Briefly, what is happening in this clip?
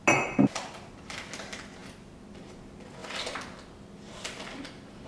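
White ceramic cups clinking together in a wooden drawer.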